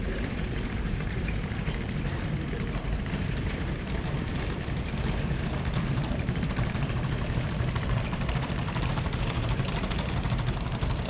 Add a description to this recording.
Electric passenger train, LPV 1804 from Ljubljana, SI to Opcine, IT at 10:01. Sežana train station. Recorded with ZOOM H5 and LOM Uši Pro, Olson Wing array. Best with headphones.